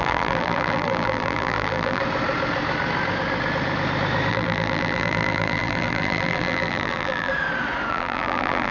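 Overhauled DAF T11120 diesel engine with mechanical injection running steadily on a test stand, with a faint high whine that rises and falls in pitch partway through. The sound cuts off abruptly near the end.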